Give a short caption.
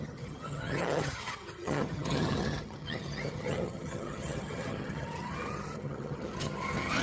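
Large-scale RC monster trucks driving on gravel, their motors and tyres running unevenly, with a few sharp knocks.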